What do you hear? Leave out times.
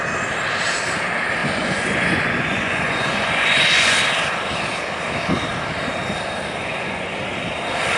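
Dash 8 Q400's Pratt & Whitney PW150A turboprop engines running on the ground.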